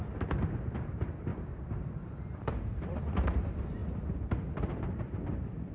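Fireworks display going off: an irregular run of booms and cracks over a continuous low rumble, with crowd voices underneath.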